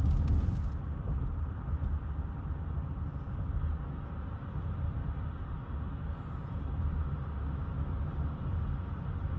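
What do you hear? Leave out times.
Road and tyre noise of a car driving on an expressway, heard from inside the cabin: a steady low rumble.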